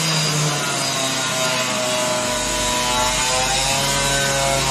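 Angle grinder starting up and grinding into a steel drum, a loud harsh whine whose pitch dips and rises as the disc bites into the metal.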